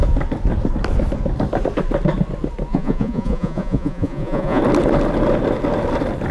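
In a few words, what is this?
longboard wheels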